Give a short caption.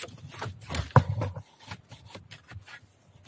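Dry bamboo leaves and twigs rustling and crackling underfoot or under hand, with a few sharp snaps.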